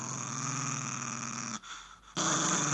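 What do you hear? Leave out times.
Italian greyhound growling through a tennis ball held in its mouth: about five long, low growls, the first quieter, with two brief sharp sounds breaking into them. A warning growl at a finger held toward it while it guards the ball.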